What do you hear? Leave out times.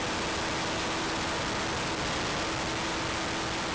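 Honda CBR1100XX Blackbird's water-cooled inline-four engine running hard at high speed.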